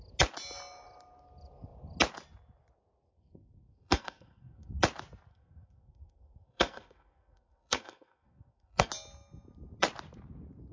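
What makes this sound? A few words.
pistol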